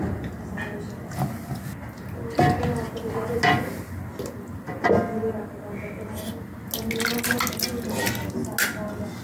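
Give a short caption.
Marinated chicken pieces being set down in a large metal cooking pot: scattered wet slaps and light knocks against the metal.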